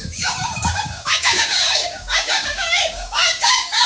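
Indistinct talk and laughter of several people in a room.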